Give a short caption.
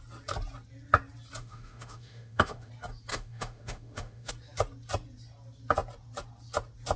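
Kitchen knife chopping sorrel leaves on a wooden cutting board: sharp knocks of the blade on the board.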